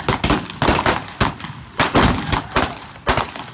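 A gunfight staged with blank-firing revolvers and a long gun: rapid, irregular shots from several guns, about four or five a second, some overlapping in a ragged volley.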